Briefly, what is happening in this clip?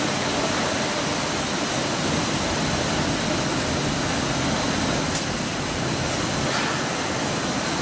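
1997 IMA Quadroform C 80/280 CNC woodworking machining centre running: a steady, loud rushing noise.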